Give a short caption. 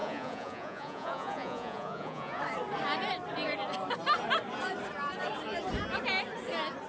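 Crowd chatter: many people talking at once, a steady babble of overlapping voices with no single speaker standing out.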